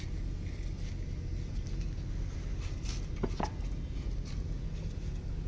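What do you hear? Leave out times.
Toyota 2AR-FE engine's crankshaft and connecting rods being turned and handled by hand on an engine stand.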